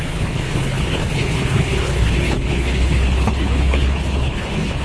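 Steady low rumble of street traffic mixed with wind on the microphone, swelling from about two seconds in until near the end.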